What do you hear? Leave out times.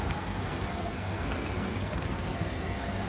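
Steady rushing hiss of water spray in a car-wash bay.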